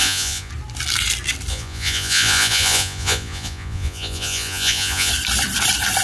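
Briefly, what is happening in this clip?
Food and utensil handling.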